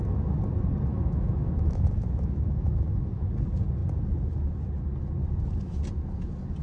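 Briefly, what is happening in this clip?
Car cabin noise while driving: a steady low rumble of engine and tyres on the road.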